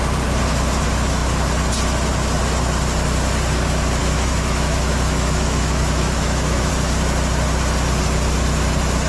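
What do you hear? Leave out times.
Grain bin unloading augers running, a loud steady machine drone inside the metal bin.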